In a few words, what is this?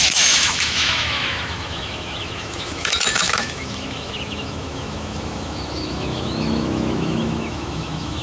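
rifle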